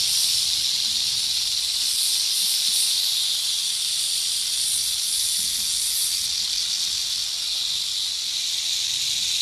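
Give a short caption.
Snake hissing, several hisses layered into a continuous hiss.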